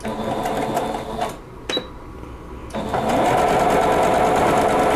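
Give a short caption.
Singer 7285Q Patchwork electric sewing machine stitching squares of fabric together.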